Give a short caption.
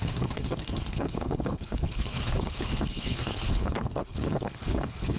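Strong wind buffeting the camera microphone: a loud, uneven rumble broken by irregular gusty thumps.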